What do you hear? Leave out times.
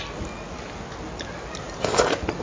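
A person eating rice and fish curry by hand from a steel plate.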